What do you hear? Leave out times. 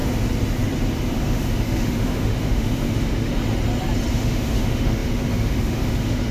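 Steady low rumble of vehicles and engines, even throughout with no distinct events.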